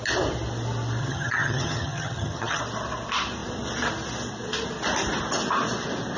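Old Loren Sid four-blade ceiling fan starting up from a standstill: a low motor hum through the first half, fading about three seconds in, with irregular sharp ticks and clicks from the fan as it spins up.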